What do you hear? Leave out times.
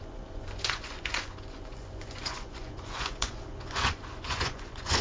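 Kitchen knife cutting down through a stack of raw napa cabbage leaves and sliced pork.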